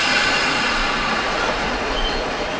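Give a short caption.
Compressed air venting from a stationary, just-coupled Shinano Railway 115-series electric train.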